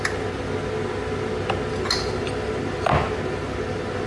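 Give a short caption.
Handling noise from an MPPT solar charge controller being turned over by hand against a tabletop: a few light clicks and taps.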